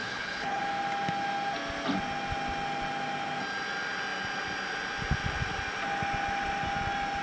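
Da Vinci 3D printer printing: its stepper motors whine in steady tones that switch pitch every second or two as the print head moves, over the whir of a small cooling fan. A few soft low knocks come about two-thirds of the way through.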